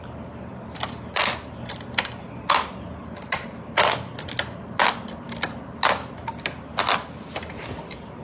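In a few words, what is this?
Lego bricks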